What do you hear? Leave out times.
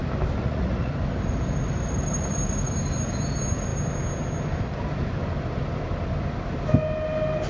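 Inside a diesel railcar rolling slowly through a station.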